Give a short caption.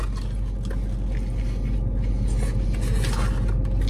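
A man chewing fried food with small wet mouth clicks and smacks, over a steady low hum inside a car.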